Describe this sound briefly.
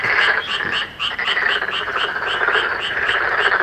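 A dense chorus of many frogs croaking at once from a pond: a steady wall of calls.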